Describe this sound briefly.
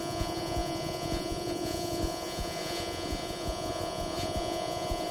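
A 6040 CNC router's spindle running with a small end mill cutting the outside profile of a metal plate: a steady whine over a hum.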